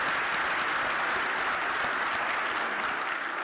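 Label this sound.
applause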